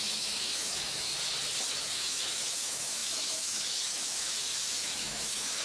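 High-pressure wand at a self-service car wash spraying, a loud steady hiss with a low hum underneath, cutting off suddenly about five and a half seconds in when the spray stops.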